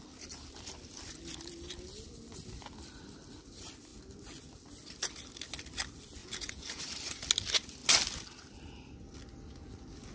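Dry cucumber leaves and vines rustling and crackling as a hand searches through them, with a burst of sharp cracks a little past seven seconds in as a cucumber is pulled from the vine.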